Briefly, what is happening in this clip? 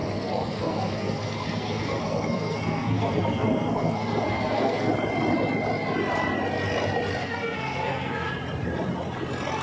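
Mahindra 275 DI two-wheel-drive tractor's three-cylinder diesel engine running steadily under load, hauling a trolley loaded with soil through mud, with a high whine that wavers slowly in pitch.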